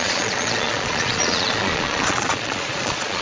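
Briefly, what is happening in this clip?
Small birds chirping over a steady outdoor hiss.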